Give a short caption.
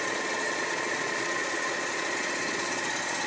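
Boring/milling machine running a large surfacing cutter across a cast-iron Ford Model A cylinder head, taking a resurfacing pass to flatten the warped deck.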